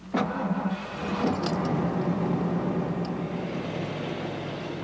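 Full-size Ford pickup's engine comes in suddenly about a third of a second in and runs steadily as the truck pulls away, with a single clunk about one and a half seconds in. The sound slowly fades as the truck moves off.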